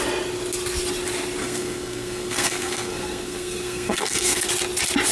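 Clear plastic parts bag crinkling and rustling as a model kit sprue in it is handled, starting with a brief rustle and then a dense run of crackles from about four seconds in. A faint steady hum sits underneath.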